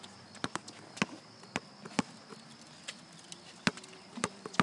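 Scattered sharp taps and knocks, about a dozen in five seconds at uneven spacing.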